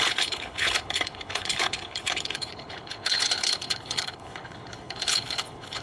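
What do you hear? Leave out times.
Steel chain links and metal parts of an iKamper Disco Series tripod grill clinking and jangling as the chain is handled and the hanging grill plate's height is adjusted. The clinks come in irregular clusters with a short metallic ring.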